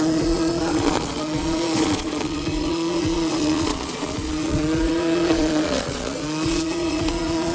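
Ozito 500 W electric line trimmer running at speed, a steady whine that dips slightly and recovers every second or two as the spinning line cuts into long grass.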